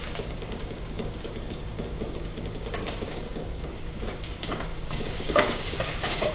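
Eggs sizzling and crackling in a frying pan, with a spatula scraping and knocking against the pan as they are lifted out; a few sharper clinks come about three and five and a half seconds in.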